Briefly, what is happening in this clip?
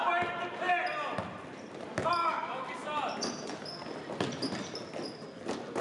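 Live basketball game in a gym: the ball thudding as it is dribbled on the court floor, with players and spectators calling and shouting over one another throughout.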